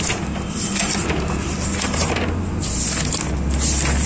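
Paper rustling as the pages of a notebook are turned and handled, with several short, sharp crackles, the sharpest about a quarter-second and a second in.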